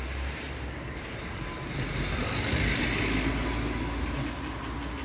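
Road traffic: a passing vehicle swells to its loudest about halfway through and then fades, over a steady low rumble.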